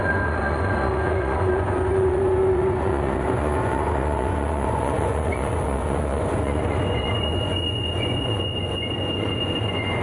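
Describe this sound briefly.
Train wheels squealing against the rails as a train passes. Several steady, shrill squeal tones come and go and shift in pitch over a constant low rumble.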